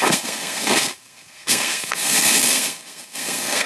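Handling noise from a phone camera being picked up and repositioned: rubbing and fumbling with two sharp knocks, one just after the start and one about two seconds in, and the sound drops out briefly between them.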